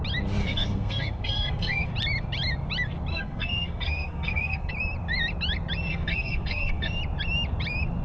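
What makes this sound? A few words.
animal chorus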